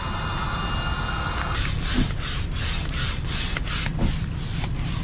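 Hand barrel pump inflating an Intex Seahawk 3 inflatable boat: quick strokes, each pushing a gust of hissing air, about three a second from about two seconds in. Before that, a steady hum with thin high whining tones.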